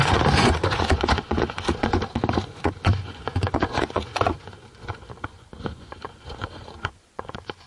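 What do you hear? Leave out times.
An underwater action camera being lowered through a hole in the ice.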